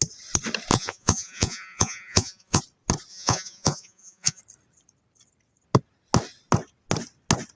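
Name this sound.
stone tapping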